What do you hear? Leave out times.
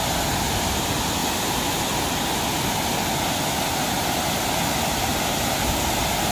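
Water pouring over the stepped spillway of a dam weir, a steady, unchanging rush.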